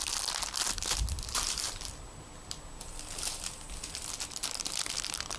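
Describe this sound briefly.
Clear plastic packaging bags around squishy toys crinkling in irregular bursts as the bagged toys are handled and shifted on the pile.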